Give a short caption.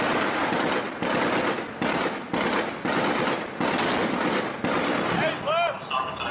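Repeated gunfire from shipboard guns, single shots and quick strings of shots at irregular intervals.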